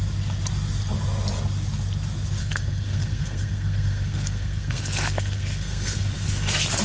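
Dry leaf litter crackling and rustling under monkeys' feet, growing louder from about four and a half seconds in, over a steady low hum. A single sharp click about two and a half seconds in.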